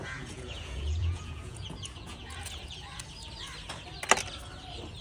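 Chickens clucking and small birds chirping throughout, with a brief low rumble about a second in and a single sharp click a little before the end.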